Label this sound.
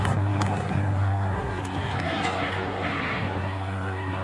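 drone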